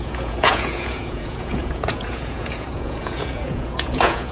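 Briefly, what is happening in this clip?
A spatula stirring a thick, cooking-down stew of greens in a metal pot: wet stirring and squelching, with a few sharp knocks and scrapes of the utensil against the pot.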